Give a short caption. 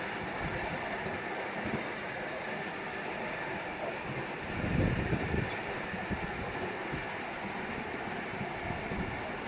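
A 7.25-inch gauge miniature steam locomotive and its coaches running steadily along the track, heard from on board, with continual clicking from the wheels on the rails.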